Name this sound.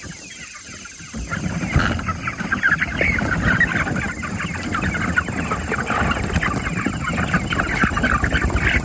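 chicken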